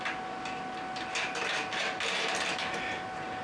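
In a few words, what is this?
nut and bolt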